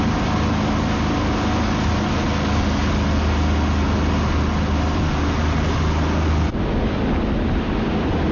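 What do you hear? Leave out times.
Honda 60 hp four-stroke outboard running under way, with the loud rush of water churning in the wake.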